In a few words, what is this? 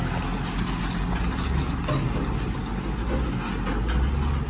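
tractor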